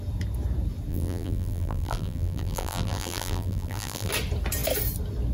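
Small plastic clicks and rustling of wires as crimped terminals are pushed into a Weather Pack connector housing, with a few sharp clicks, the loudest about three and a half seconds in.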